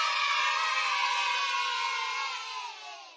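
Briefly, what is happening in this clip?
A group of children cheering together.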